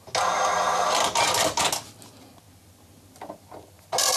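Commodore MPS 1500C dot matrix printer printing: the print head rasps across a line for about a second and a half, then after a quieter pause with a few faint ticks, a shorter, louder burst of printing comes near the end.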